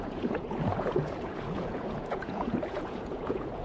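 Steady rush of river water with small irregular splashes around a small packraft.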